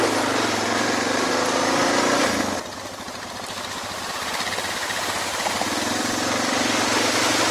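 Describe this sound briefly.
Suzuki DR650 single-cylinder motorcycle engine running under way on a rough trail, mixed with a broad rushing noise.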